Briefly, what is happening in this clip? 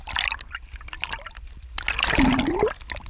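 Lake water sloshing, gurgling and splashing around a GoPro held at the waterline by a swimmer, with irregular splashes from swimming strokes and a low rumble of water against the camera housing.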